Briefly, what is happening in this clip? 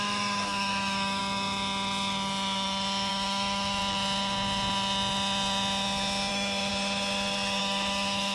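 JR Ergo radio-controlled helicopter with a gas two-stroke engine and B.H. Hanson exhaust, hovering: the engine and rotors run at a steady pitch, wavering only slightly.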